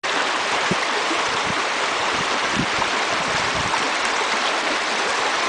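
Steady rushing of the Bhavani River's flowing water, beginning suddenly after a brief silence, with a faint low thud now and then.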